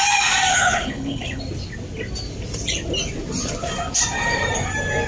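A chicken squawks loudly once for about a second, followed by faint scattered clicks and a single sharp knock about three and a half seconds in.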